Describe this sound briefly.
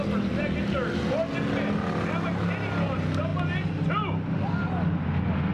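Race car engines running at speed on the track, a steady drone that holds through the whole stretch.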